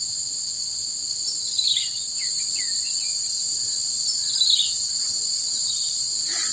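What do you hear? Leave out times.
Steady insect chorus, two continuous high-pitched drones.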